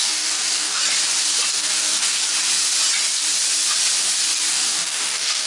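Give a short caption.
Foie gras and vegetables sizzling on a steel teppanyaki griddle, with scattered clinks and scrapes of a metal spatula and fork on the hot plate.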